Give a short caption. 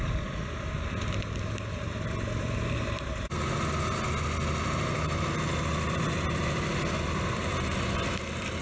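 Schlüter Profi Trac 3500 TVL's turbocharged, intercooled 320 hp MAN diesel engine running steadily while pulling a disc harrow.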